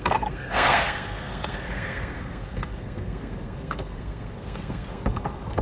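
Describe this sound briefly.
Clicks and knocks of a plastic overhead-console trim panel and a cordless Milwaukee FUEL driver as small star-bit screws are backed out.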